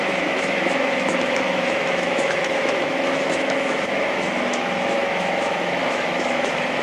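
A steady motor drone with people talking in the background.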